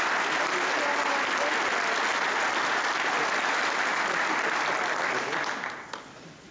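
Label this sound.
applause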